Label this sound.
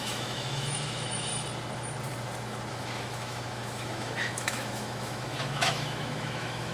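dog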